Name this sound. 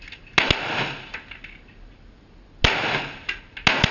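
handgun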